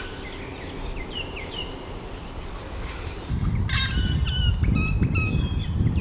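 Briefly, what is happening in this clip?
Wild birds chirping and calling.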